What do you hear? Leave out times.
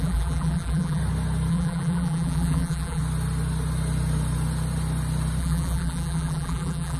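Engine of a small cut-down pickup truck running under load as it drives off-road over a dirt mound.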